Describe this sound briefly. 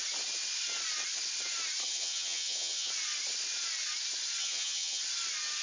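A few loud knocks and rattles.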